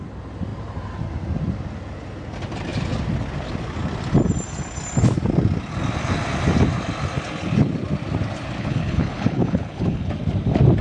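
Large trucks driving past close by over the crossing, with engine rumble and tyre noise that build about two seconds in and stay loud. A brief high squeal comes around four seconds in, and wind buffets the microphone.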